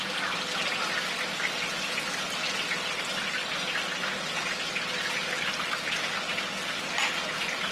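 Oyster fritters deep-frying in a large wok of hot oil: a steady crackling sizzle, with a brief click about seven seconds in.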